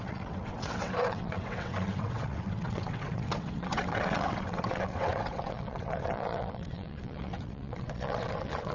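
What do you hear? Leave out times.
Toy garbage truck's wheels rolling and scraping over a concrete step in several pushes, with a few sharp clicks and knocks.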